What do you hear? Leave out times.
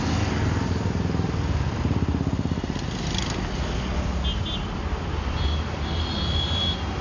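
Busy road traffic of cars, motorbikes and auto rickshaws, with a steady engine and tyre rumble and scattered horn toots.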